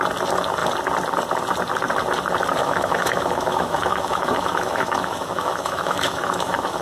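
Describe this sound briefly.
Thick mirchi ka salan gravy of ground peanuts, sesame, coconut and yogurt bubbling and popping steadily in the pan over medium heat. There are a few louder bumps now and then.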